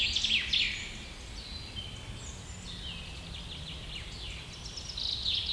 Reinhardswald, Deutschland, birds and airplanes - birds and airplanes
Fuldatal, Germany, 27 May